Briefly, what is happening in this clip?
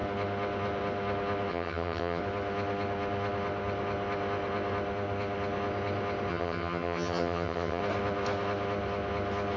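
Steady machine hum made of several even tones, like a small electric motor running.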